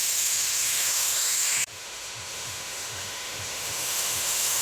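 Wet taro stolons sizzling loudly in hot oil and spice paste in an iron wok. The sizzle cuts off suddenly a little under two seconds in. A quieter hiss follows and builds near the end as water is poured into the wok.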